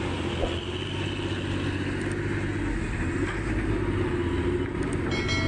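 A motor vehicle's engine running steadily, with a brief high-pitched tone about five seconds in.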